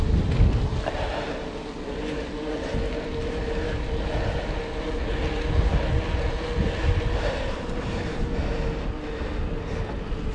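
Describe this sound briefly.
Mountain bike tyres rolling over brick paving and a cycle path: a steady rolling rumble with wind buffeting the chest-mounted camera's microphone.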